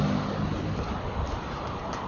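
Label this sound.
power drill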